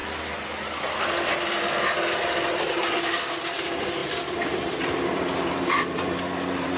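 Concrete mixing machinery running: a steady motor hum with irregular scraping and rattling, busiest through the middle.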